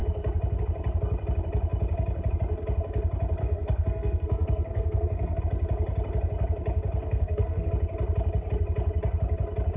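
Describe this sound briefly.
A motor vehicle's engine running steadily with a heavy low rumble and a steady mid-pitched hum.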